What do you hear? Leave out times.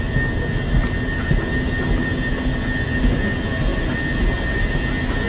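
Moving walkway running: a steady low mechanical rumble with a constant high whine over it and a couple of faint clicks.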